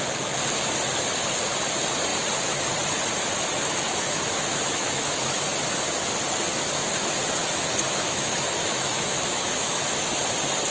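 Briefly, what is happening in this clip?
Shallow mountain stream running over rocks, a steady rushing of water.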